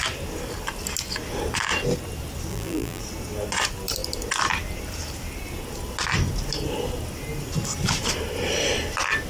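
Scattered short, light clicks, about ten of them at irregular intervals, with faint handling noise between: small coil springs being pulled out of a gear-reduction starter's brush holder and laid down on cardboard.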